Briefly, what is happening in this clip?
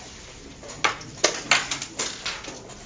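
Wooden chess pieces being picked up and set down on the board in a fast game, with chess clock presses.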